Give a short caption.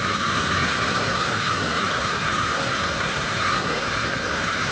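WLToys 12428 RC car driving steadily on asphalt, its electric motor and gears giving a steady whine over tyre and road noise, heard from a camera riding on the car.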